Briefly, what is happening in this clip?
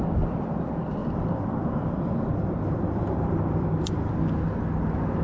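Strong wind buffeting the microphone in a loud low rumble.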